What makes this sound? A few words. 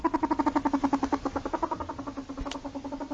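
ferret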